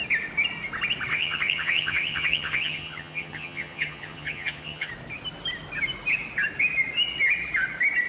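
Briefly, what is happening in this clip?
Yellow-vented bulbul (trucuk) singing: short, quick phrases of chuckling notes repeated over and over.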